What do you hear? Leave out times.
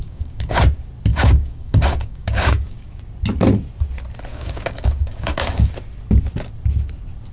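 Cellophane shrink-wrap being torn and crinkled off a sealed trading-card hobby box: an irregular run of sharp rips and crackles.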